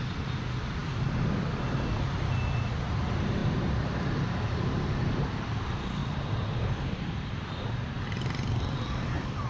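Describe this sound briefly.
Steady, loud road and wind noise from travelling in traffic, heaviest in the low range. It holds at an even level throughout.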